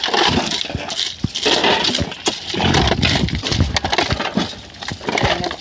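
Ballast stones clattering and scraping as a hand rake drags them into a metal pan, a run of irregular clinks and knocks.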